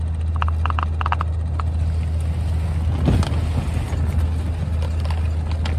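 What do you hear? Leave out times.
A plastic retort pouch being squeezed out and crinkled.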